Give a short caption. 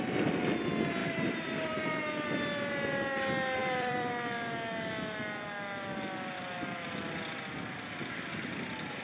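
Fire engine siren winding down.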